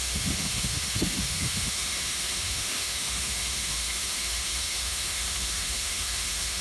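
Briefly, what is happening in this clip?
Water jetting from a two-stage float valve inlet and spraying into a water tower tank with the valve fully open: a steady loud hiss over a low rumble, with a few soft knocks.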